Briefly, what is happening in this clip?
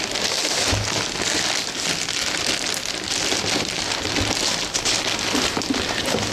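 Plastic postal mailing bag crinkling and rustling continuously as a large parcel is handled and turned over.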